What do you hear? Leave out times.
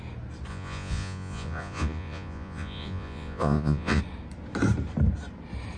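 Handling knocks and rubbing as a 10-inch AMW Audio 900MB midbass speaker is turned over and set down on a glass counter.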